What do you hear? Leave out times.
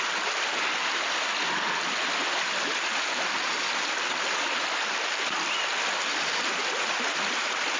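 River water running: a steady, even rush.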